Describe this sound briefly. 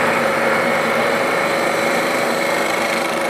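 Bridgeport vertical milling machine running steadily with a constant tone, its face mill taking a light skim cut across the face of a mild steel plate.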